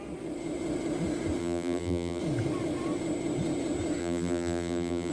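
Radio-controlled truck running: a steady droning hum that grows louder about half a second in.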